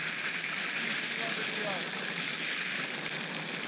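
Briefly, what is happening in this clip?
Wind buffeting the microphone.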